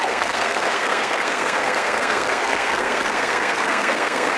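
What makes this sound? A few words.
audience applause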